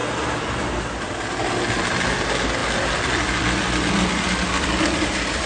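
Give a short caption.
Marx Army Supply Train tin toy locomotive and cars running on tinplate track.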